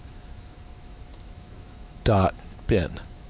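A few faint computer keyboard keystrokes as a filename is typed, over a faint steady hum. A man's voice says ".bin" near the end.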